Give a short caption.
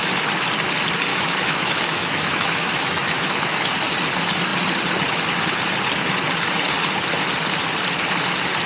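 Steady rush of water from a plaza fountain spilling down a curved stepped wall, an even, unbroken splashing.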